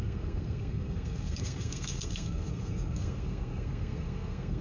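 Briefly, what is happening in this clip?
Steady low rumble inside a sleeper-train cabin, with two short spells of crisp handling clicks and crinkles as a card folder and a small paper-wrapped soap bar are handled.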